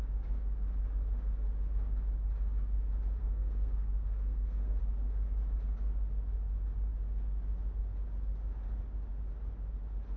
Kennecraig to Port Ellen ferry to Islay ... in motion ... lavalier mics clipped to sandwich box ...